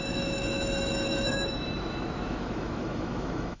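Ship's electric alarm bell ringing, its metallic tones dying away one after another over about three seconds, over a steady machinery rumble that cuts off just before the end.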